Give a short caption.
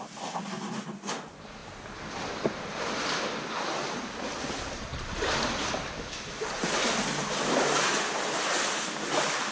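Rushing water and splashing as a caver wades through a shallow cave stream.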